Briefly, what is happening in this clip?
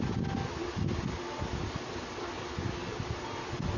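Yarn strands and hands rustling as the strands are braided, with irregular soft dull bumps over a steady faint hiss.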